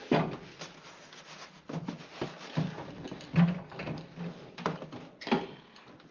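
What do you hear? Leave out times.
A cardboard-wrapped car radiator being worked down into a tight engine bay: irregular scraping, rubbing and knocking of cardboard and metal against the grille shell and surrounding sheet metal as it is eased into place.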